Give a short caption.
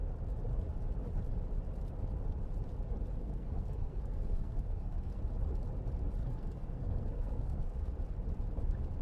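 Car interior road noise at dual-carriageway speed on a wet road: a steady low rumble of tyres and engine heard from inside the cabin.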